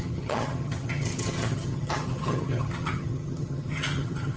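Small packaging being pulled open by hand: a sharp click about half a second in, then a run of crinkles and clicks, over a steady low hum.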